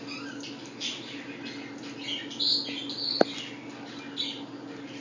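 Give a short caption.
African grey parrot nibbling and chewing watermelon with its beak: scattered soft, wet, crunchy bites.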